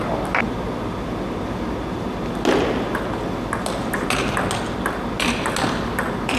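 Table tennis ball clicking off the bats and the table: a couple of single taps and one sharper hit, then a quick rally of crisp clicks, a few a second, from about three and a half seconds in.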